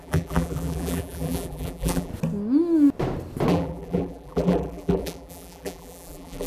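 Cardboard shipping boxes being handled and opened: flaps rustling and boxes knocking and scraping as they are set down and unpacked, in a string of short irregular knocks and rustles.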